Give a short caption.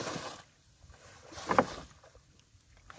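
Wet fishing net being hauled up out of the sea over the side of a small boat.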